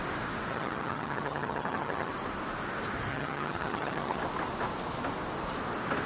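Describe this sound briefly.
Storm at sea heard from aboard a boat.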